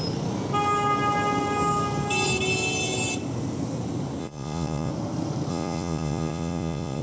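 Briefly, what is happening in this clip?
Busy street traffic with vehicle horns honking.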